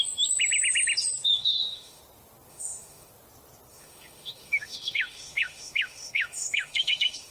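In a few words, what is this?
bird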